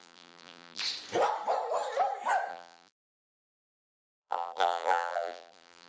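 A dog barking in quick runs of short barks. The sound cuts to dead silence for about a second and a half, three seconds in, then the barking resumes.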